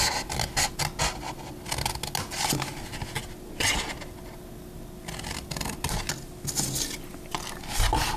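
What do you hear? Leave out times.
Scissors cutting through cardstock in a series of short, irregular snips.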